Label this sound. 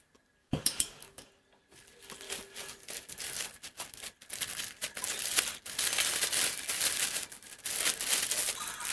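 wrapping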